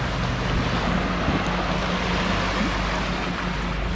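Steady rushing wash of sea water at the shore, with a faint low hum underneath.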